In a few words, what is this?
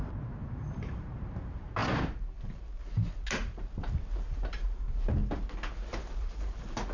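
door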